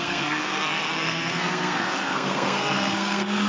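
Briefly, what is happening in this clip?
Yamaha cadet-class two-stroke kart engines racing past, their pitch rising and falling as the karts accelerate out of corners and ease off into them.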